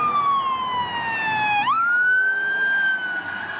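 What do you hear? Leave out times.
Police car siren wailing: the tone slides slowly down.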